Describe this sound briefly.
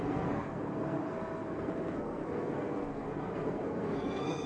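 Engine of a truck loaded with about eight tonnes of timber, running steadily as it drives a narrow winding mountain road.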